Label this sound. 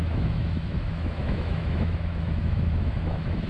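boat engine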